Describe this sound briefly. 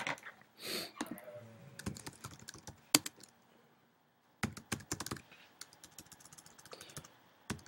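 Typing on a computer keyboard.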